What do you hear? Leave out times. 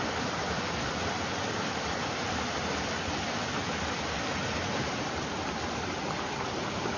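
A fast, muddy river rushing over rock rapids: a steady noise of churning water.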